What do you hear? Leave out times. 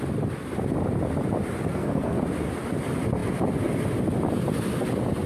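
Sea surf breaking and washing over coastal rocks, a steady rushing noise, with wind buffeting the microphone.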